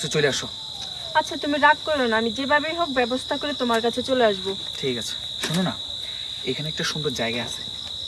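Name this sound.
cricket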